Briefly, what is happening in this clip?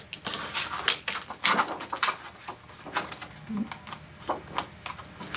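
Stiff clear acetate sheet being scored with a bone folder and creased along the score lines: irregular scratching and clicking of the plastic sheet against the tool and the mat.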